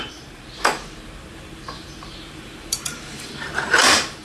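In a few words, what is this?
metal tools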